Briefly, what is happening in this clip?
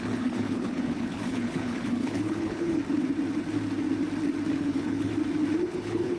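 Countertop blender puréeing dates soaked in milk. First a scatter of light clicks and knocks as the jug and lid are handled.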